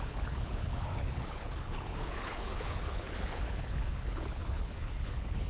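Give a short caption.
Small waves washing and splashing against the stone blocks of a rock jetty, with wind buffeting the microphone as a steady low rumble.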